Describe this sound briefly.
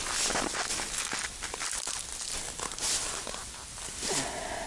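Boots crunching and scuffing on snow-covered ice.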